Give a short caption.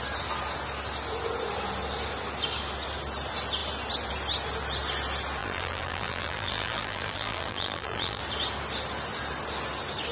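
Many birds chirping and calling in the trees over a steady low background noise of open grounds.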